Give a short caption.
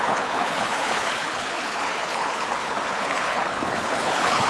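Steady hiss of road traffic.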